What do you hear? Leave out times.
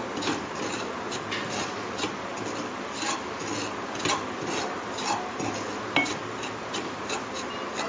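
Wooden spatula stirring and scraping raw rice flour around a pan as the flour dry-roasts: a steady run of short, irregular scrapes.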